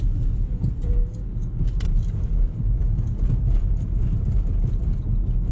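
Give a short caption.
Steady low rumble of a car's engine and tyres on the road, heard from inside the cabin while driving, with a few faint clicks or rattles.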